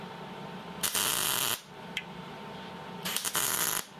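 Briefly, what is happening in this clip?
MIG welder tack-welding a steel bracket onto a bent steel oil tube.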